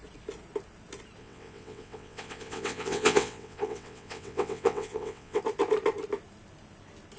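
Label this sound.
pizza cutter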